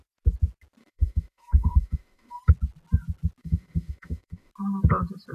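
Computer keyboard being typed on, heard through the microphone as a rapid, irregular run of dull low thuds. A voice begins briefly near the end.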